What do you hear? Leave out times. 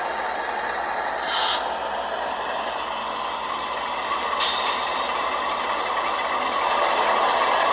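Sound decoder of an HO-scale ScaleTrains CSX GE Tier 4 GEVO model, loaded with a GE Evolution-series Tier 1 diesel sound file, playing its locomotive sounds through the model's small speaker.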